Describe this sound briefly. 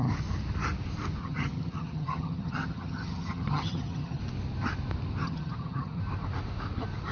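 A dog whining and yipping as it plays.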